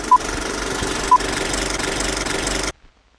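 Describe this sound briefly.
Film projector running with a steady rattle and crackle under a countdown leader.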